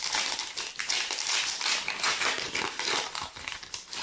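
A foil trading-card pack being torn open and crinkled by hand: dense, irregular crackling that dies away near the end.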